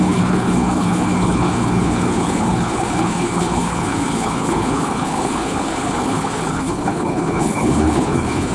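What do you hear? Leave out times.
Heavy diesel truck engines pulling uphill under load as the trucks pass close by, the first being a Hino Ranger FM 320TI tractor-trailer.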